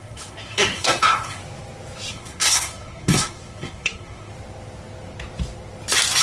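Crumpled parchment paper rustling as it is handled, in several short bursts, with a dull knock on the worktop about three and a half seconds in.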